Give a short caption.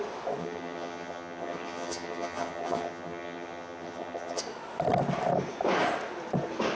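Two wires being joined in one crimp terminal by hand at a workbench: scattered small clicks, knocks and rustles of wire, terminal and hand crimping tool.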